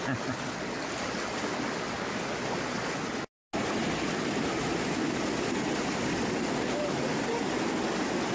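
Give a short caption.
Fast-flowing floodwater rushing through a flooded town street and spilling over a kerb, a steady rushing-water noise.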